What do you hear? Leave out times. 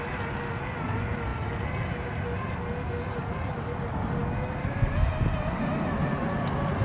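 Electric motors and gear drivetrains of 1/10-scale RC crawler trucks whining as they tow trailers.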